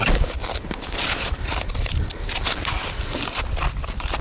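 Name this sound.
ice chisel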